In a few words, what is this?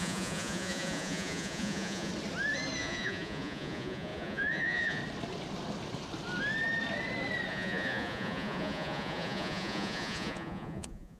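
fountain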